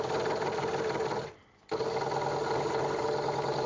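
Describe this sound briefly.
Craftsman 22-inch scroll saw running, its reciprocating blade cutting through a wooden board with a steady buzzing hum.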